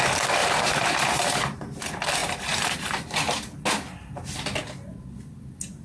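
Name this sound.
paper bag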